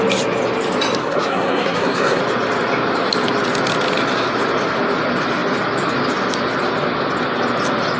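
Steady low background hiss of room noise with a single short click about three seconds in.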